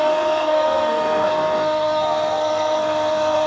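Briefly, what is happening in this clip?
Football commentator's goal cry.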